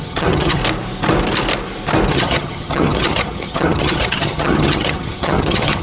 monheim, frohnstr, kettenherstellung - monheim, frohnstr, kettenmaschine 3
werkhalle - kettenherstellung - maschine 03
aufnahme mit direktmikrophonie stereo
soundmap nrw - social ambiences - sound in public spaces - in & outdoor nearfield recordings